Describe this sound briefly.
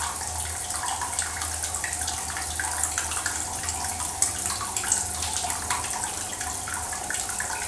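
Water running and trickling steadily in an aquarium, with many small splashes and a low hum underneath.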